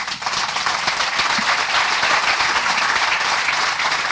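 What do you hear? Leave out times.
Audience applauding.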